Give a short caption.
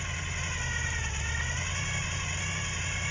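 Low-compression Gen 5 454 big-block Chevrolet V8 with a high-lift, short-duration hydraulic cam, idling on a run stand while its carburetor is adjusted.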